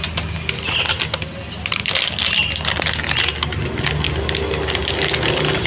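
A cat crunching dry kibble: a rapid, irregular run of small crisp clicks, over a low steady hum.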